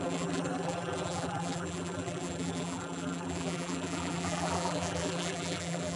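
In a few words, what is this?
ambient noise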